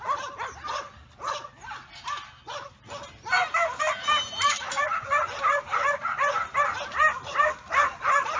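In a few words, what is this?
dog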